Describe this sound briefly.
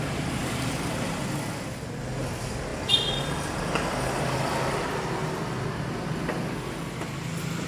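Steady rumble of road traffic.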